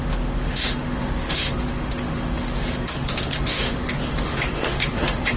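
Close-miked mouth sounds of a person eating with his fingers: short wet smacks, squelches and chewing, coming irregularly a few at a time.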